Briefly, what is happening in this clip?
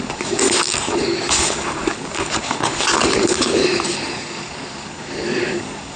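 Cardboard packaging being handled.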